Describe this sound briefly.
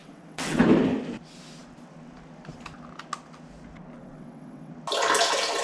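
Handling noises at an office desk.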